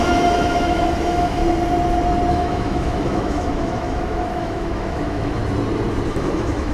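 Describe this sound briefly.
Newag Impuls electric multiple unit moving along the platform: a steady electric whine from its traction drive over the low rumble of the wheels.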